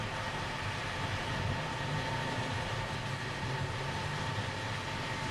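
Petrol pump dispensing fuel through the nozzle into a car's tank: a steady whir with an even hum, the fuel flowing slowly.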